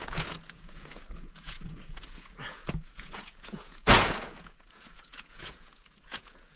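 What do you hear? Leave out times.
Dry branches being laid on a plastic sheet over a stone roof: crinkling and rustling of the plastic, scraping wood, scattered knocks and footsteps.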